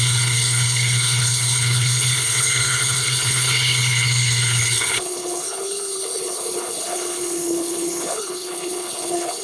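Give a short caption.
Angle grinder running at full speed and cutting into the metal casing of a small DC motor held in a vise: a steady high whine over a hiss of grinding, the pitch sagging slightly as the disc bites.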